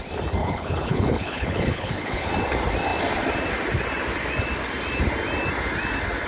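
Level crossing audible alarm sounding its repeating rising two-note warble, the warning that a train is approaching and the barriers are about to lower, over a low rumbling noise that swells around a second in.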